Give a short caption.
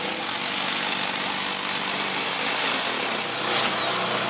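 Overburden collapsing off a rock face.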